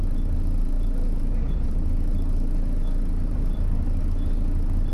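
Volvo B7TL double-decker bus's six-cylinder diesel engine and cooling fan running, heard from inside the passenger saloon as a steady low rumble. A faint high tick repeats about once every 0.7 s.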